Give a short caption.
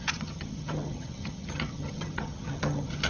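Light, irregular plastic clicks and taps, a dozen or so, as stiff new T5 LED bulb holders are pushed and twisted into the back of an instrument cluster's circuit board and the plastic cluster housing is handled. A faint low hum lies underneath.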